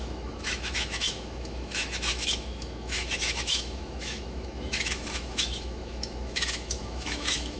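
Kitchen knife slicing through an onion held in the hand: a faint, irregular series of short crisp cuts, about one or two a second.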